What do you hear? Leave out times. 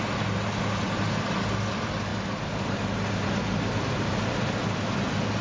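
Wirtgen W2000 cold milling machine and heavy diesel engines running steadily under a loud, dense rush of noise as milled asphalt pours off the conveyor into a semitrailer tipper body.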